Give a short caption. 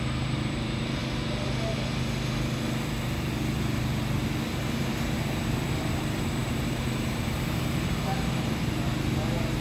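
Bakery workroom noise: a steady low machine hum with indistinct voices in the background.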